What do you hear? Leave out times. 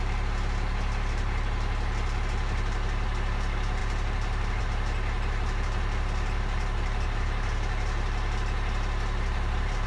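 A 2017 Mack truck's Cummins diesel engine idling steadily.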